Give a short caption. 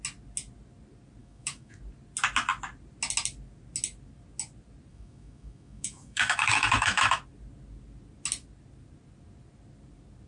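Typing on a compact computer keyboard.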